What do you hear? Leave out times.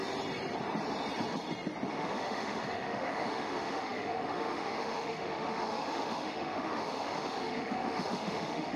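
Level-crossing alarm bell ringing in a steady repeating pattern.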